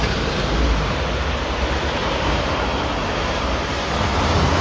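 Road traffic noise: a steady hiss of passing vehicles over a deep low rumble that swells slightly near the end.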